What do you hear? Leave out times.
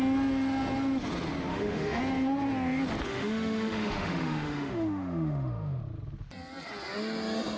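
Two-stroke snowmobile engines revving hard, their pitch climbing and falling with the throttle.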